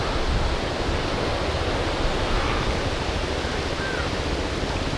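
Steady outdoor wind noise on the microphone, a rushing haze with most of its weight in the low end. A single faint short chirp comes through about four seconds in.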